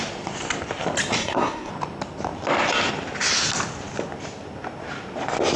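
A picture book's paper page being turned and the book handled: faint scattered rustles and soft taps.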